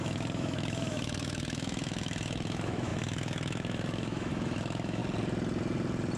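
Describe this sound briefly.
Derby lawn mower's engine running loud and steady through short upright exhaust stacks, heard from the driver's seat.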